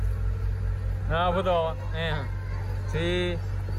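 Men's voices in a few short utterances over a steady low rumble, like a nearby engine running.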